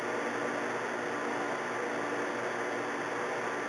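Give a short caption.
Metal lathe running steadily at slow speed (about 70 RPM), turning a rifle barrel while a chamber reamer is fed in to cut the chamber: an even motor and gear hum with a few held tones.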